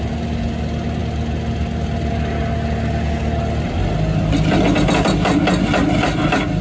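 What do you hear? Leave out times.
Caterpillar 277D compact track loader with its diesel engine running.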